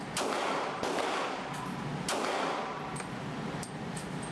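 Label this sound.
pistol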